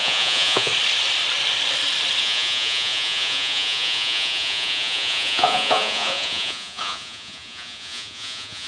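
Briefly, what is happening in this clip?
Chopped tomatoes frying in hot oil in a metal kadai, a steady sizzle, with a metal spatula scraping and clinking against the pan as they are stirred.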